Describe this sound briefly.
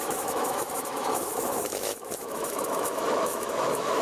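Street noise heard while riding a folding bicycle through city traffic: a constant noisy rush of traffic and road noise, with many small clicks and knocks.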